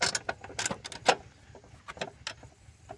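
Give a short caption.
Steel M10 bolts and washers clinking together and against a metal filter mounting bracket as they are handled and fitted by hand: a run of irregular small metallic clicks.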